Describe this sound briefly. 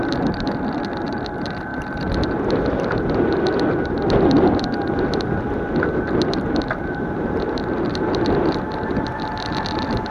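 Heartway S12X Vita Monster electric mobility scooter driving.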